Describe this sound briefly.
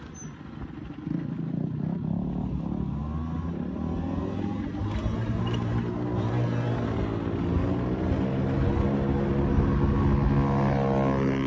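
Scooter engine running under way, its pitch climbing as it speeds up and dropping back as it slows, several times over.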